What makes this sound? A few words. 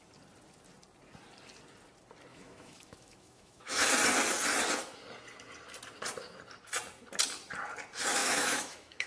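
noodle slurping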